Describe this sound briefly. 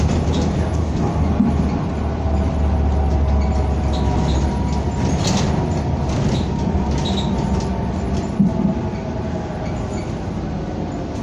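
NABI 45C-LFW transit bus pulling away and gathering speed.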